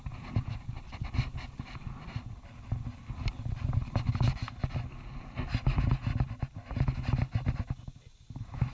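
Scrambling up a limestone rock face: irregular scrapes, knocks and rustling as hands and body move against the rock and the body-worn camera shifts, over a low rumble.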